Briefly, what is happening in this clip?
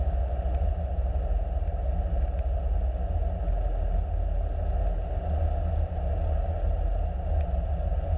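Light sport aircraft's engine and propeller droning steadily inside the cockpit, mixed with a hiss of rushing air.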